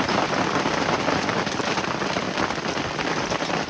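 Hail and rain falling hard on a tarpaulin and bare ground, a dense steady patter of countless small hits.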